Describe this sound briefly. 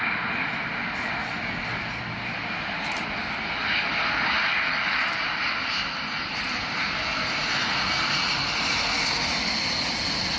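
Boeing 787 Dreamliner passing low overhead on landing approach with its gear down.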